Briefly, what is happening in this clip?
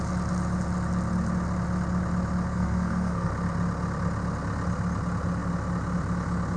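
Case 85XT skid steer's four-cylinder diesel engine running at raised throttle.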